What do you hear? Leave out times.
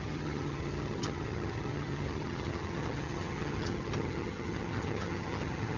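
Caterpillar hydraulic excavator's diesel engine running under working load while digging and loading, its note gliding up and down in pitch as the hydraulics take and release load, with a few light knocks.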